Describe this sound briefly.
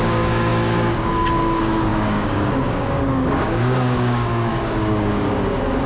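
Nissan Fairlady Z S30 with a 3.1-litre bored and stroked L28 straight-six on Solex 50 mm carburettors, heard from the cockpit at full race pace through a large-bore exhaust.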